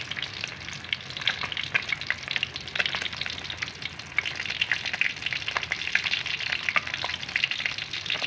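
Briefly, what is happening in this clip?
Whole yellowtail scad shallow-frying in hot oil in a wok: a steady sizzle with scattered pops and crackles of spitting oil.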